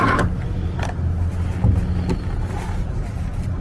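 Handling noise: a short scraping rustle at the start, then a single sharp click a little under two seconds in, over a steady low hum.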